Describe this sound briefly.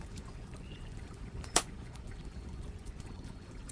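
A large wood bonfire burning with a steady low rush and a few sharp, loud pops.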